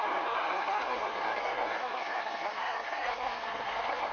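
Hankyu 9300 series electric train passing through the station at speed without stopping: a steady rushing of wheels on rails, with a deeper rumble joining about three and a half seconds in as the cars come alongside.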